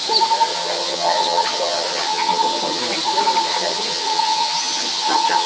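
A bird repeating one short note about once a second, with distant people talking beneath it.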